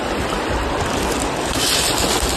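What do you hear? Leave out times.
Steady outdoor rushing noise.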